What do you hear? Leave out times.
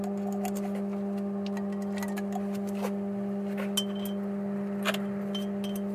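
Scattered light metallic clicks and clinks of valve springs and a valve spring compressor being handled on a motorcycle cylinder head while the valves are assembled, over a steady low electrical hum.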